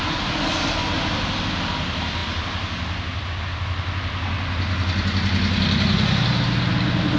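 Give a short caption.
An engine running steadily with a low hum.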